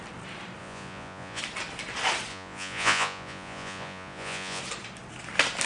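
Paper wrapping rustling and crinkling in a few short bursts as paper-wrapped packages are handled on a countertop, with a light knock about three seconds in.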